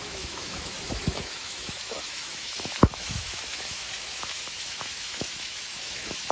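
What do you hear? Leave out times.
Heavy rain falling steadily on a street and pavement.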